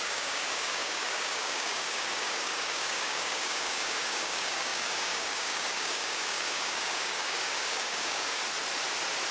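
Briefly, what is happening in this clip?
Waterfall cascading onto rocks.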